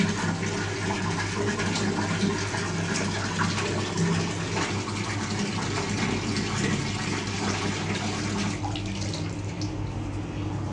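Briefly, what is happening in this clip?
Water pouring in a stream into a dough mixer's large metal bowl, a steady splashing fill, with a steady low hum underneath.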